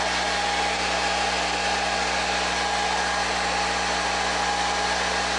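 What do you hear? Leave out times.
Handheld hair dryer blowing steadily: an even rush of air with a thin steady motor whine over it.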